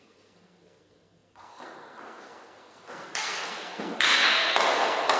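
Table tennis rally: the ball clicking off the bats and the table about twice a second, starting about three seconds in. Over the clicks a loud rush of noise rises sharply about four seconds in.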